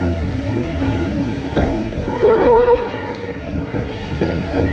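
Express train running, heard from on board: a steady rumble with a few knocks of the wheels. About halfway through, a short train horn blast sounds as one steady note and fades away over about a second.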